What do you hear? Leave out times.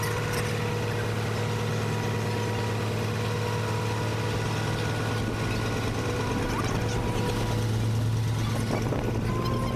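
Canal boat's engine running steadily under way.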